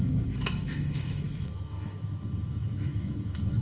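A single light metallic clink from a stainless steel bowl about two-thirds of a second in, with a fainter tick near the end, over a low steady background rumble.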